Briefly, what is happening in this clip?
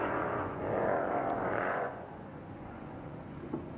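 Sand rail buggy engines revving hard in repeated bursts, the pitch climbing and falling as they accelerate up the dune.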